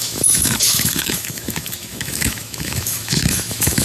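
A small dog gnawing a knotted rawhide bone: irregular crunching and clicking of teeth on the rawhide, with a few sharper crunches about a second apart.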